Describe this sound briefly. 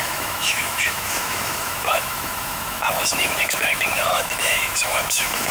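Soft whispering mixed with the swish and rustle of a camouflage hunting jacket being pulled on, in short scattered bursts.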